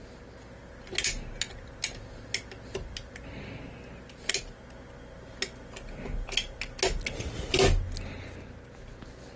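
DeWalt snap-off utility knife blade cutting a notch into a hard plastic kite winder, a string of sharp irregular clicks and snaps as the blade bites and cracks through the plastic. A louder knock comes about eight seconds in.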